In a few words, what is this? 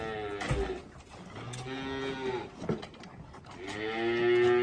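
hoof grinder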